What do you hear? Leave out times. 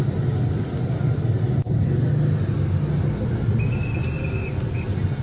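Steady low rumble of a car ride heard from inside the cabin: engine and road noise of a van-type passenger car moving slowly in traffic.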